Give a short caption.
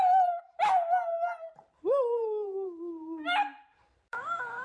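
Beagle puppy howling: short sharp yelps that each stretch into a long howl sliding down in pitch, several in a row.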